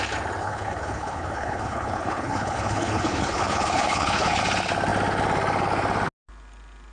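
Railway motor trolley's small engine running with a rhythmic beat as the trolley comes up and passes close by, growing louder until it cuts off abruptly about six seconds in, leaving a faint steady hum.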